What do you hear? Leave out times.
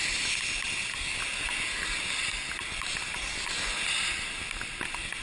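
Hiss of a mountain bike's tyres on a rain-soaked road, with many sharp ticks of raindrops hitting the camera.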